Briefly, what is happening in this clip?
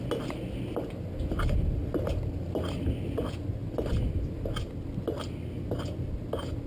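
A fork stirring dry seasoned flour in a stainless steel bowl.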